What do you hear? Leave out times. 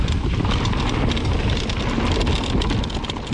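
Mountain bike rolling fast down a rocky gravel trail, heard from a handlebar-mounted action camera: wind rumbling on the microphone over tyre noise, with many quick clicks and rattles from stones and the bike.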